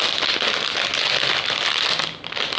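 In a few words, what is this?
plastic bag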